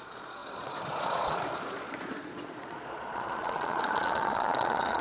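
Small-scale live-steam garden railway locomotives running past close by: a steady hiss of steam exhaust and running gear that swells twice, about one and a half seconds in and again near the end.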